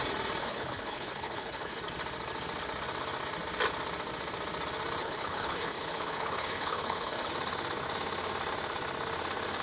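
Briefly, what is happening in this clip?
Briggs & Stratton Quantum 6 hp single-cylinder four-stroke engine, converted to drive a Chrysler outboard's lower unit, running steadily at idle.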